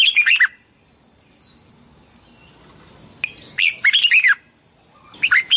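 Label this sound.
bulbul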